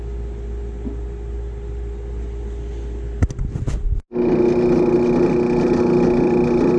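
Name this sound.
drill press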